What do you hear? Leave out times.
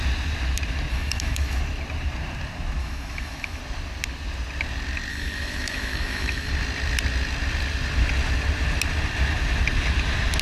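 Riding a motorcycle at speed: wind buffeting the microphone in a heavy rumble, with the engine running underneath, its pitch rising and falling with the throttle. Scattered sharp ticks and knocks break through now and then.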